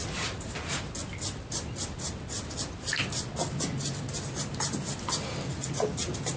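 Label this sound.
running water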